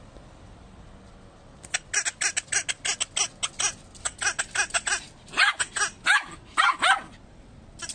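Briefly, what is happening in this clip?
Squeaky rubber duck dog toy squeaking over and over in quick runs as a small terrier bites and chews it, with short pauses between runs.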